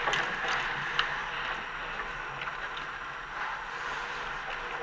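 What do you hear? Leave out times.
Hockey skate blades scraping and hissing on rink ice.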